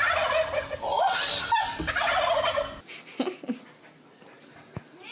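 A flock of wild turkeys calling, many overlapping calls, cut off abruptly about three seconds in. After that it is much quieter, with a few soft knocks and a brief call near the end.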